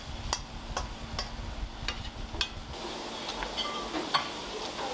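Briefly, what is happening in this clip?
Wok stir-frying of liver and garlic chives: metal utensils knock and scrape against the wok over a steady sizzle.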